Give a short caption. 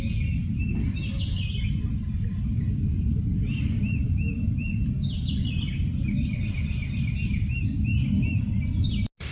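Birds chirping and calling in quick repeated short notes and trills over a steady low background rumble.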